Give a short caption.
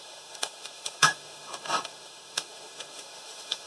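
Wontons deep-frying in hot oil in a wok.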